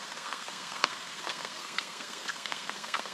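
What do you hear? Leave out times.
Steady rain falling: a constant hiss with many sharp drop hits at irregular intervals.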